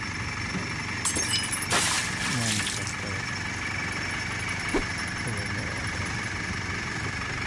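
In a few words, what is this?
truck engine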